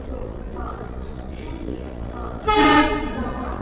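An arriving train's horn giving one short, loud blast of under half a second, about three seconds in, over the steady chatter of a waiting crowd.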